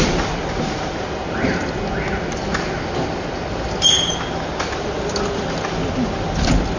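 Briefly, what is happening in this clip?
Claw machine running: the claw drops into the plush toys and lifts back out over a steady mechanical hum, with several sharp clicks along the way.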